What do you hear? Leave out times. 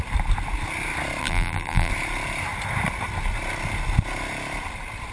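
Yamaha WR450F's single-cylinder four-stroke engine running with its pitch rising and falling as the throttle changes while riding off-road, with a few sharp knocks.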